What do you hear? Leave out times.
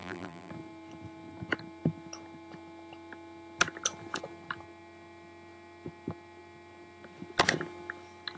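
A steady electrical hum, with scattered soft clicks and knocks.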